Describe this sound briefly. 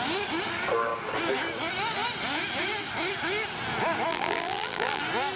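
Several 1/8-scale nitro buggies' small .21 glow engines revving as they race round a dirt track. Many overlapping engine notes rise and fall constantly as the drivers throttle on and off.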